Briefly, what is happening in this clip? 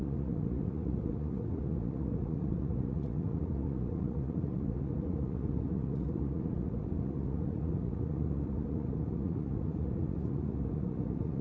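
Steady low roar inside the cabin of an Airbus A320neo in flight, engine and airflow noise heard from a window seat over the wing. A few faint ticks sound now and then.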